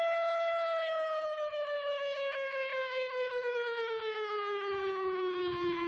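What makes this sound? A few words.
siren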